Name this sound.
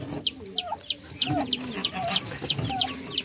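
chicks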